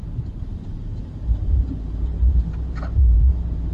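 Low rumble of a moving car heard from inside the cabin, with a few heavier low surges in the second half.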